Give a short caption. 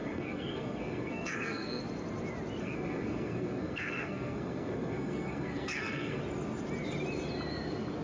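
Outdoor ambience with birds calling.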